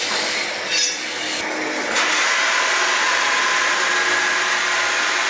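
Sleeper incising machine running as a wooden railway sleeper is fed through, its teeth punching rows of incisions into the wood before impregnation. A couple of knocks come in the first second, then a steady loud mechanical noise.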